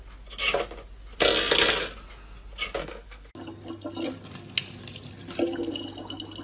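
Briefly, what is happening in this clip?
A stainless steel bowl is scraped and knocked across a wooden floor by a cat's paw, in about eight short rattling scrapes.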